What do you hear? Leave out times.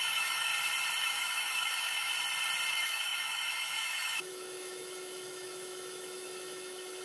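Laser engraving machine running while it engraves a metal plate: a steady whir and hiss with several steady high-pitched tones.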